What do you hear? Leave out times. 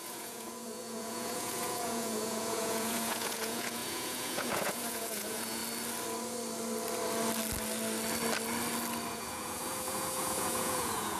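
Bagless upright vacuum cleaner running on carpet.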